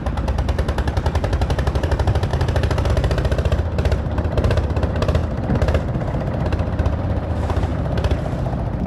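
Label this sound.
concrete mixer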